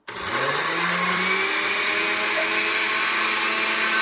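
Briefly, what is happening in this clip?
Oster glass-jar countertop blender. After a few light clicks.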